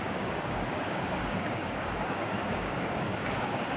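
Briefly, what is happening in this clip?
Fast, swollen mountain river rushing over boulders in whitewater rapids: a steady, unbroken rush of water.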